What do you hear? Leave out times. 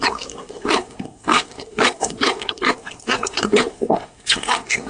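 Close-miked eating of spicy kalguksu noodles in broth: a few long, loud slurps of noodles among steady wet chewing clicks.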